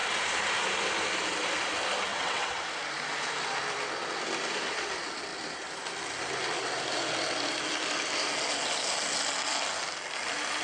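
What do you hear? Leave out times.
Lima H0-scale model of a DB class E 151 electric locomotive running on the layout with its coaches: a steady mechanical whirring rattle of motor, gears and wheels on the track.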